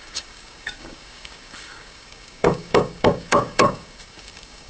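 Sharp knocks of a freshly laid aerated-concrete block being tapped into place on its glue bed: five in quick succession, about three a second, starting about two and a half seconds in, then one more near the end.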